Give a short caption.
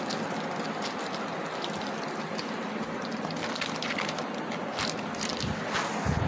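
Handling noise from the recording device being moved about: a steady hiss of rubbing against fabric.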